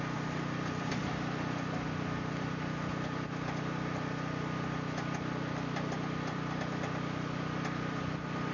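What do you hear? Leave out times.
Pickup truck engine idling steadily, with scattered crackling ticks from a red-hot steel anvil being quenched in river water to harden it.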